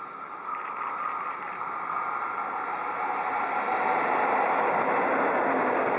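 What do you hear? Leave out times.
EF65 electric locomotive and its container freight wagons passing close by, wheels rumbling on the rails.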